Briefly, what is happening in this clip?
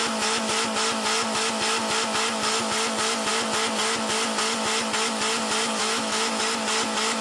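Small Geo car engine held flat out at full revs, a loud, steady high whine that never drops, being deliberately over-revved to blow it up.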